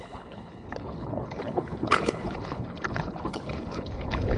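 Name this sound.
ambience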